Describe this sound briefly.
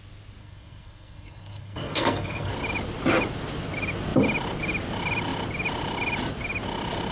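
Crickets trilling in repeated on-off bursts of high chirping, as night ambience. A few sharp clicks sound over them.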